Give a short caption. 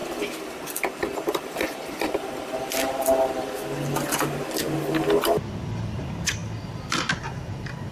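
Irregular light clicks, taps and knocks of a woofer and its frame being handled and pulled out of a Bose 301 V speaker cabinet's baffle.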